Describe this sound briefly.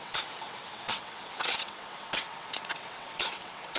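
Garden hoe chopping into stony soil.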